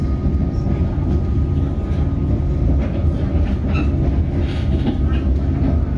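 Comeng electric suburban train running, heard from inside the carriage: a steady low rumble with a thin steady whine above it. The wheels give a few irregular clacks as they pass over the track.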